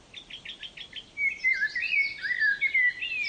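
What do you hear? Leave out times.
Songbirds singing.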